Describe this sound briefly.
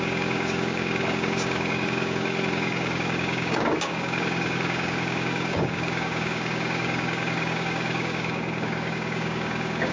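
2009 Nissan Versa's four-cylinder engine idling steadily, with a few sharp clicks and knocks as the hood is unlatched and raised.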